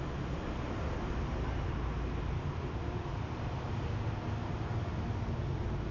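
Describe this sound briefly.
A motorcycle engine running steadily at low speed, a continuous low rumble, with street traffic around it.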